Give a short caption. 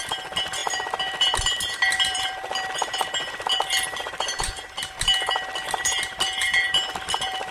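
Holmes pedestal fan running.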